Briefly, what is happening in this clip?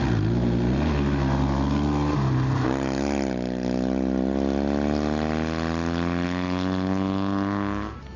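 Fiat 126p rally car's air-cooled two-cylinder engine driven hard, its pitch climbing under full throttle.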